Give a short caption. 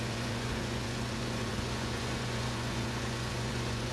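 Tow boat's engine running steadily at speed, heard from on board, a constant low drone over the steady rush of the churning wake.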